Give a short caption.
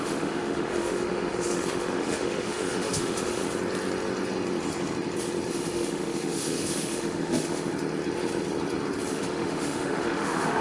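Small two-stroke chainsaw engine idling steadily, just after a repair of fuel lines, fuel filter, spark plug and air filter, with its idle still to be adjusted. Dry leaves crunch underfoot, and cut logs knock now and then.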